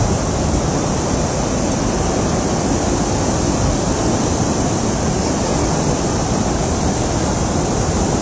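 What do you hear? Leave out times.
Steady, loud rush of the Mahakali River in flood, a muddy torrent running high up against the road embankment.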